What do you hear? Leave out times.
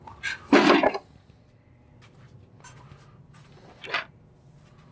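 Wooden pieces and tools being handled and set down on a workbench.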